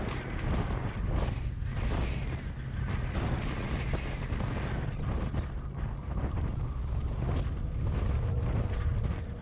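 Wind buffeting the microphone of a camera mounted outside a Toyota FJ Cruiser as it drives along a rutted dirt track, a loud, steady low rumble mixed with the vehicle's running and tyre noise.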